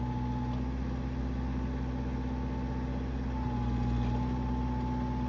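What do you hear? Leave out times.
Kubota L45 backhoe's diesel engine running steadily while the backhoe arm is worked.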